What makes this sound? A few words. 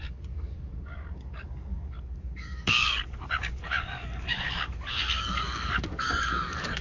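gull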